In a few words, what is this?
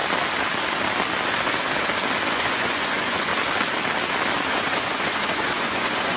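rain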